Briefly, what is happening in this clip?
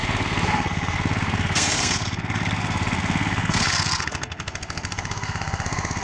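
Small lawn-tractor engine running steadily under load while pulling a heavy trailer.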